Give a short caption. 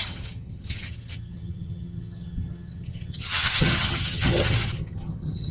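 Hands crumpling and tearing a crinkly wrapper over a metal barbecue grill, in two spells with a quieter pause between.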